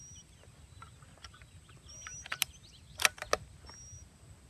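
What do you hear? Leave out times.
Bolt of a CZ 455 .22 rifle worked by hand.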